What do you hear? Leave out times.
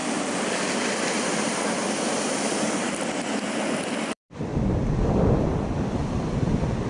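Steady rushing roar of muddy floodwater pouring over a cliff as a waterfall.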